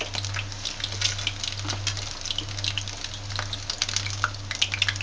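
Hard-boiled eggs deep-frying in hot mustard oil in a kadhai, sizzling with scattered crackles and pops as they are lifted out one at a time.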